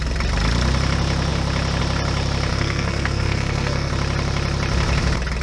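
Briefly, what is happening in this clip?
A tractor engine sound running steadily.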